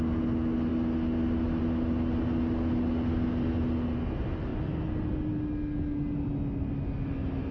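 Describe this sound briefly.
Remapped 125cc motorcycle engine pulling hard.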